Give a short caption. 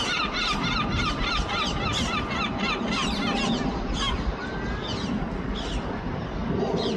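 Herring gulls giving the long call.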